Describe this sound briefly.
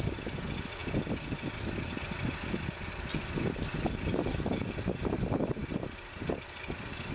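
KiHa 58-series diesel railcar idling at a standstill, a steady low engine rumble with an uneven clatter.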